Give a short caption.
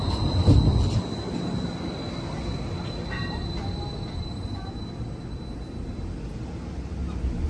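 Seattle Streetcar low-floor tram arriving and rolling past close by, with a steady high-pitched wheel squeal and several short metallic dings.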